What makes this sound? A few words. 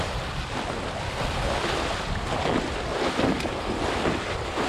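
wind and water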